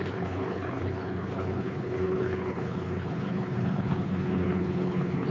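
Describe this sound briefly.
Airplane climbing out after take-off and passing overhead.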